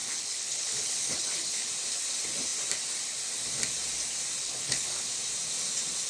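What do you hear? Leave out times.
Knife cutting bitter gourd and greens.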